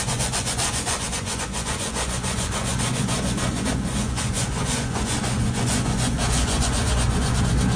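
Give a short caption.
Oil-paint brush scrubbing and rubbing across a stretched box canvas.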